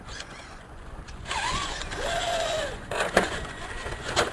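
Electric motor and gears of a scale RC crawler truck whining, the pitch rising and falling with the throttle as it drives through mud. A few sharp knocks come near the end.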